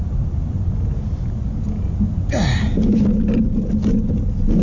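Low wind rumble on the microphone. About halfway in there is a sudden thump, then scattered sharp clicks and an on-and-off low hum as a freshly caught catfish thrashes while being handled on the kayak.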